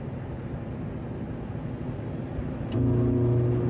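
A single-phase exhaust fan motor is switched on about three seconds in and hums loudly and steadily without turning over, the stalled buzz of a motor that cannot start because its start capacitor has failed. Before that there is a steady background rumble.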